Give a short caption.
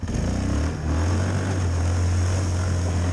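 Yamaha single-cylinder ATV engine running at low revs.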